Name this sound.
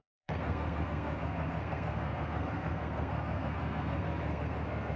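engine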